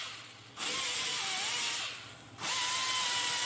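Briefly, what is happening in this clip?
Pneumatic air ratchet on a shop air hose running in three spurts, its hiss of exhaust air carrying a wavering whine that sags under load, as it backs out the bolts of the lawnmower engine's magneto ignition coil.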